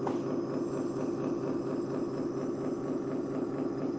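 LESU 8x8 RC hydraulic dump truck running steadily while its tipper bed is lowered: an even mechanical drone from the hydraulic pump and the model's engine sound, with a thin high whine above it.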